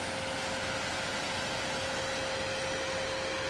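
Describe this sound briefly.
Vario MD600N radio-controlled scale helicopter's model turbine engine running steadily.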